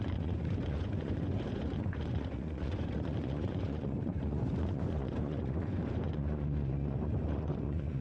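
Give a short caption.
Wind rushing over a small action camera's microphone on a moving mountain bike, a steady low rumble mixed with the bike's tyres rolling over a dry dirt trail.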